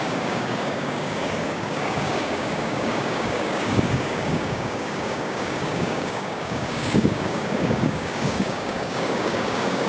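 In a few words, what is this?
ocean waves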